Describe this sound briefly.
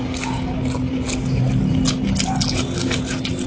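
Close-miked eating: a person chewing a meal of rice with mashed vegetable bhortas and fried okra, with many sharp mouth clicks and bites. A steady low hum runs underneath.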